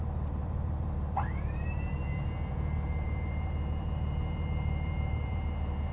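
RV leveling jack motor switching on with a click about one and a half seconds in. Its whine rises quickly, then holds at a steady high pitch while the jack extends down, over a steady low hum.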